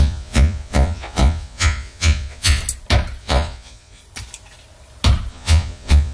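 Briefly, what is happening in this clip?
Stone axe chopping pine fatwood (Kienspan) splinters on a wooden chopping block.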